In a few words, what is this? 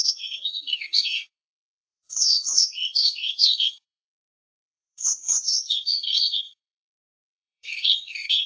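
flycatcher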